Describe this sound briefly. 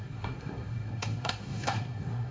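Metal kitchen tongs clicking and clinking against a pan and a plate as food is lifted out, a dozen or so sharp clicks at uneven intervals over a steady low hum.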